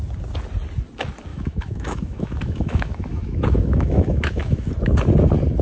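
Footsteps on a dirt trail with the light clicks of a trekking pole, over a low rumble of wind on the microphone that grows louder in the second half.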